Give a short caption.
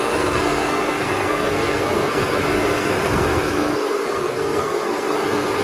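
Heavytech 6N40 mini rice mill with de-stoner and vibrating grader, driven by a 3 hp motor, running while milling rice.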